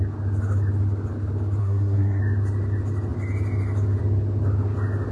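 Derwent Chromaflow coloured pencil shading on drawing paper to fill a colour-chart swatch, with a steady low hum underneath.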